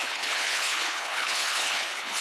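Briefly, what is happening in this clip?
Large sheets of wrapping paper being torn and ripped away by hand.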